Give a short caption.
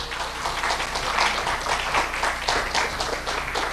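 Audience applauding.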